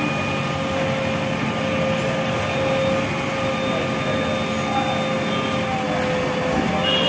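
JCB 3DX backhoe loader's diesel engine running steadily under load as the backhoe arm lifts garbage, with several steady whining tones over the engine noise.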